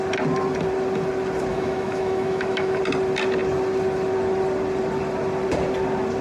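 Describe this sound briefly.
A few light clinks and taps of tableware as a ceramic rice bowl is set down on a tray, over a steady hum with one constant tone.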